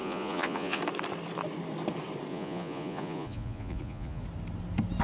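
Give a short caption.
Scattered small clicks and light metallic taps as small screws and nuts are fitted by hand to an aluminum pedal cover on a car's accelerator pedal.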